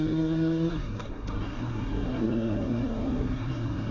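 A 2006 Honda CBR1000RR's inline-four, through an aftermarket Jardine exhaust, heard loud from the rider's seat. The pitch climbs slowly for about a second, then the revs drop sharply, hold at a steady lower note, and drop again near the end.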